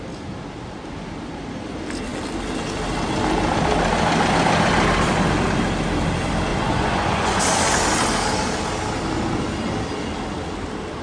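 A large vehicle passes, building up and fading away over about ten seconds, with a sharp hiss of air about seven and a half seconds in.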